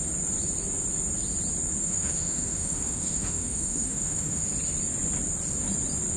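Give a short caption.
Crickets trilling steadily at a high pitch over a low rumble of distant traffic.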